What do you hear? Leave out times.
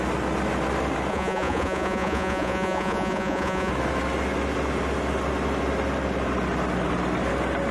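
Massey Ferguson 185 tractor's four-cylinder diesel engine running steadily under load, pulling a rear rotary tiller through wet paddy mud.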